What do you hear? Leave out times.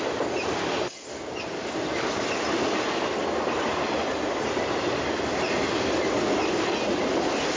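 Freight cars of a BNSF intermodal stack train rolling past at close range: a loud, steady wheel-on-rail rumble and rattle, with irregular clicks as the wheels pass over rail joints.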